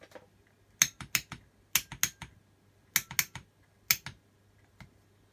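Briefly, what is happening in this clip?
Solenoid valves of an air-ride valve block clicking and buzzing as the controller buttons are pressed. Short sharp clicks come first.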